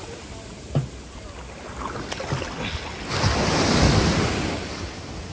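Small sea waves washing up over the sand and foaming, swelling to their loudest about halfway through, with wind on the microphone.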